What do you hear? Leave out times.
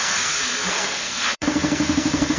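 Air-powered gravity-feed paint spray gun hissing as it sprays, over the steady hum of an air compressor motor.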